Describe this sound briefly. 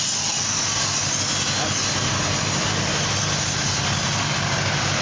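Steady running of heavy machinery, a constant low hum with mechanical noise over it and no change in pace.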